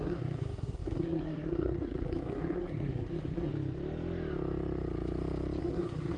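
Hero Xpulse 200's single-cylinder engine being revved hard off-road, its pitch rising and falling over and over.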